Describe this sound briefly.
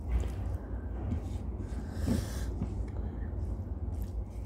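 Eating sounds of someone eating rice by hand: fingers working rice on a plate, and chewing and biting.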